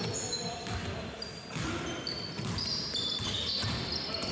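Basketball game sounds in a large sports hall: many short, high squeaks of trainers on the wooden court, the ball bouncing, and players' voices calling out.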